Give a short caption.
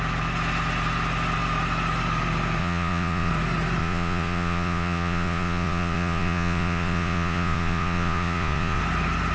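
2014 Yamaha YZF-R1's crossplane inline-four engine idling steadily.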